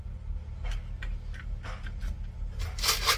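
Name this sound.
shells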